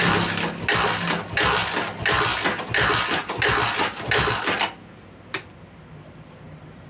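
Single-cylinder Honda motorcycle engine being cranked over with a compression gauge screwed into the spark plug hole, during a compression test. It chuffs rhythmically about one and a half times a second, stops about four and a half seconds in, and a single sharp click follows shortly after.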